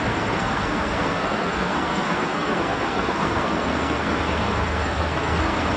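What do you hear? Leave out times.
Small birds chirping, with a quick trill of repeated high notes, over a low rumble.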